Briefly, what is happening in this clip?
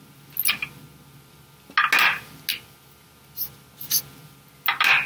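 Felt-tip markers being uncapped and capped: a few sharp clicks.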